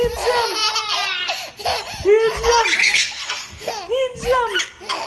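Baby laughing: a run of short, high-pitched laughs, each one rising and falling in pitch.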